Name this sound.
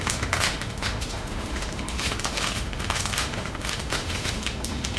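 candy wrapper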